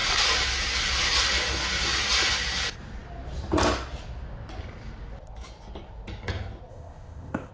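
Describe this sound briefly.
A hand bench brush sweeping shavings across a work mat.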